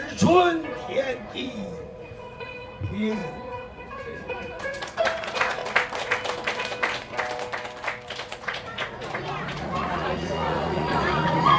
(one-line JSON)
{"title": "BiHu Park, Taipei City - Poets recite", "date": "2014-09-14 14:44:00", "description": "The Taiwan famous poet reciting, Opening Event\nZoom H2n MS+XY", "latitude": "25.08", "longitude": "121.59", "altitude": "13", "timezone": "Asia/Taipei"}